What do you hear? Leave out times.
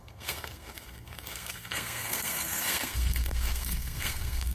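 Footsteps crunching and rustling through dry fallen leaves.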